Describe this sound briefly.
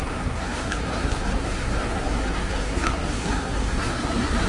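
Road traffic.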